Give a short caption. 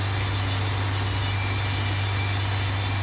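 Wood-Mizer LT40 portable band sawmill running steadily at a loud, even drone as its band blade saws a board off a pine log.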